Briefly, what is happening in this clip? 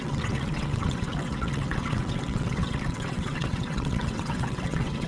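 Aquarium water faintly trickling and dripping, steady throughout, with a thin steady high whine behind it.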